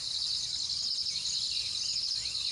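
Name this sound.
insects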